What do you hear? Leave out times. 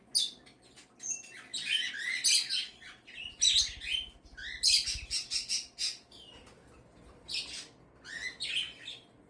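A room of pet small parrots, budgies among them, chirping and chattering in quick overlapping bursts with short pauses between.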